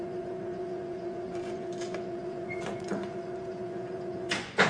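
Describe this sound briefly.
Electric chain hoist motor running with a steady hum as it lowers a crucible on its lifter into an induction furnace.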